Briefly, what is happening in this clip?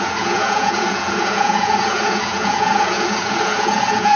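Stepper motors of an MPCNC Primo CNC machine whining as it moves a pen to draw. The pitch sweeps up and down in arcs as the axes speed up and slow down, between stretches of steady tone.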